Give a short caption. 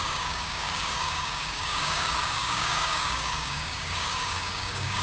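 Electric drill boring a bolt hole, its whine rising and falling as the motor speed changes under the load of the bit.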